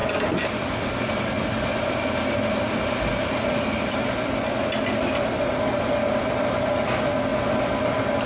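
A steady background hum on one pitch, with a few faint clicks as the node's metal mount clamp is tightened by hand.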